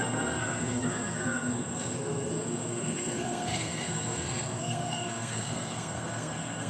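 RC Komatsu PC360 excavator model's hydraulic pump running steadily with a high whine while the boom and arm move. Chickens call a few times in the background.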